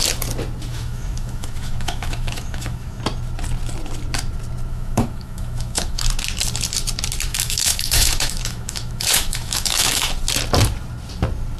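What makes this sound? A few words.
card pack wrapper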